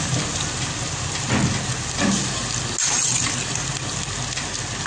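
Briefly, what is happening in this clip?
Boiled white chickpeas being stirred with a metal ladle into frying masala in a metal pot: a steady sizzle with scattered scrapes and knocks of the ladle on the pot.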